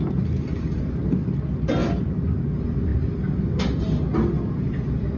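Steady low rumble of restaurant kitchen background noise, with a few faint light clicks and taps.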